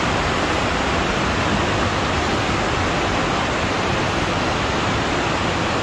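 Steady rush of water: an even, unbroken noise with no distinct events.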